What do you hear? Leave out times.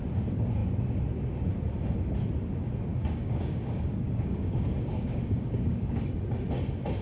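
Passenger train running at speed, heard from an open coach door: a steady rumble and rush of air, with wheels clattering over rail joints and points.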